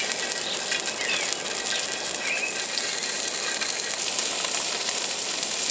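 Food frying in oil on a flat griddle pan, a steady crackling sizzle, with birds chirping now and then.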